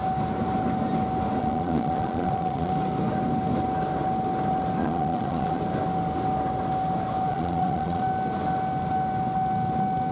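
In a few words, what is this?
engine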